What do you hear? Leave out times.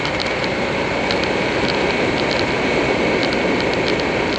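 Motorcycle riding along at steady speed: a continuous rush of wind, engine and road noise on a bike-mounted camera, with scattered light ticks now and then.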